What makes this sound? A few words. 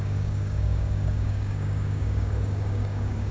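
hum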